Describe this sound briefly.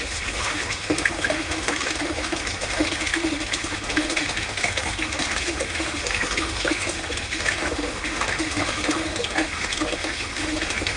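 Water running and splashing steadily into a plastic koi tub.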